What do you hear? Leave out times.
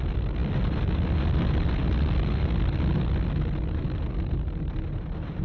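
Steel looping roller coaster train running along its track at speed, with heavy wind rush buffeting the microphone.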